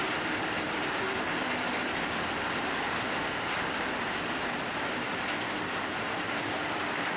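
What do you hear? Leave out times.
Heavy rain falling steadily: a dense, even hiss of drops with occasional single drops ticking close by.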